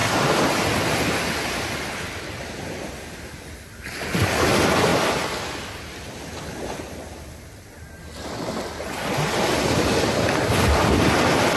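Small waves breaking and washing up a sandy beach in a gentle surf, the hiss of foam swelling and fading three times, about every four seconds, the last wave the loudest.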